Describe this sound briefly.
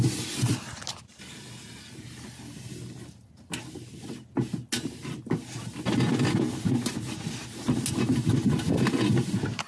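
Rubbing and wiping strokes on the floor of an oven, a cloth working off foamy cleaner left by an iron-wool sponge, in uneven bursts.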